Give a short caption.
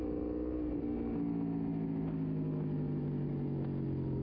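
Sport motorcycle engine running at road speed.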